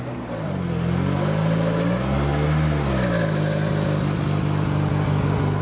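Rally car engine idling, revved up smoothly once and let back down over about three seconds, then idling again.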